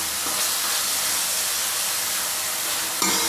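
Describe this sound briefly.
Chopped tomatoes sizzling steadily in hot ghee in a metal kadhai as they cook down, stirred with a metal ladle that scrapes and knocks against the pan a few times.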